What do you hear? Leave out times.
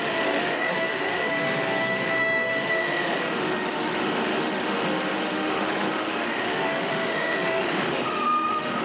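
Menck cable-operated crawler crane running steadily under load while it works a wrecking ball.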